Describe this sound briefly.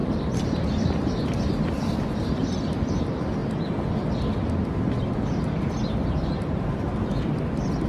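City street ambience.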